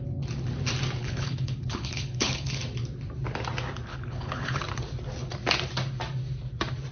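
Rustling with irregular light clicks and taps: hands handling the contents of a foam-lined cardboard gun box. A steady low hum runs underneath.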